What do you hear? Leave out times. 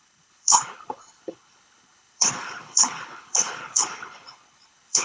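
Computer mouse button clicks, about six of them at uneven intervals, the first the loudest, made while dragging node handles in a drawing program.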